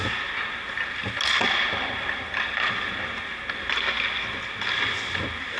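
Hockey skate blades scraping and carving on rink ice over a steady hiss of rink noise, with two sharp knocks close together about one and a half seconds in and fainter clicks later.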